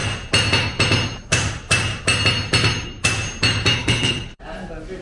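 Smith's hand hammer striking a red-hot steel bar on an anvil while forging a sword blade: steady blows about two and a half a second, each with a bright metallic ring. The hammering stops abruptly about four and a half seconds in.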